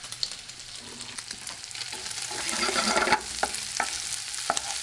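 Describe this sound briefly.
Chopped bacon, garlic and shallot sizzling in a nonstick skillet while a wooden spoon stirs them, with scattered light clicks and scrapes of the spoon against the pan.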